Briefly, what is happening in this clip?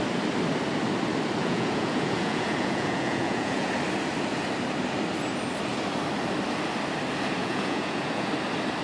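Ocean surf washing over rocks and into a sandy cove: a steady, continuous rushing wash.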